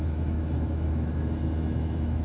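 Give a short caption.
Boeing 737 jet engines heard from inside the passenger cabin during the climb after takeoff: a steady, loud, deep drone with a steady hum tone above it.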